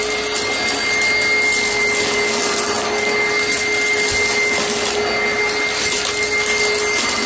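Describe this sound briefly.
Oreck XL upright vacuum cleaner running steadily on a shag rug, its motor giving a continuous high whine. Occasional sharp clicks and rattles come through as grit and debris are sucked up.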